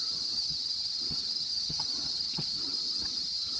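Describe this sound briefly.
Insects in tropical forest droning steadily in an even, high-pitched buzz. Underneath it, a hiker's footsteps land irregularly on the trail.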